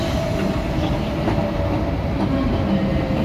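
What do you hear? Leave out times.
Passenger train rolling slowly past.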